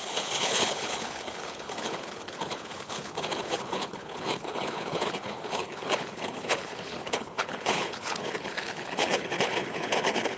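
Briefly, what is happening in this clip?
Small Category 1 firework fountain.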